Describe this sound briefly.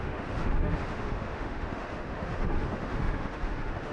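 Wind buffeting a helmet-mounted camera's microphone at a gallop.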